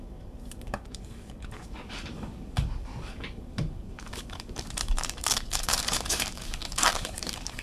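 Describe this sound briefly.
Trading card pack wrappers being torn open and crinkled, with light clicks and rustling of cards being handled.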